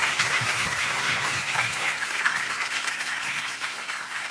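Audience applauding, the clapping thinning out and fading over the last second or two.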